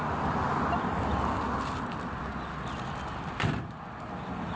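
Vintage van's door being shut, a single sharp bang about three and a half seconds in, over steady street traffic noise.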